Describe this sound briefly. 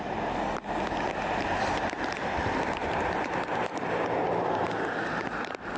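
GWR 57xx pannier tank 7752 approaching under steam with its train: a loud, steady rush of exhaust and running noise, broken by many sharp irregular clicks.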